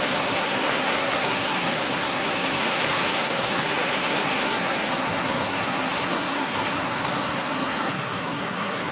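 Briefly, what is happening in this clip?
A tractor engine running steadily under a rushing, splashing noise of slurry flowing from the dribble-bar boom's many trailing hoses onto the crop, with a faint steady whine.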